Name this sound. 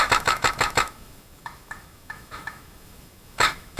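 paintball gun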